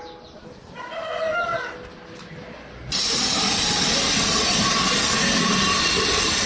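Angle grinder with a cutting disc cutting into the steel top of an iron drum. It starts abruptly about two and a half seconds in as a loud, steady grinding hiss with a ringing whine.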